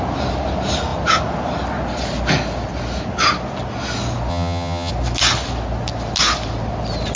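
A man breathing hard during push-ups, with short, sharp exhales about once a second that grow sharper and louder in the second half.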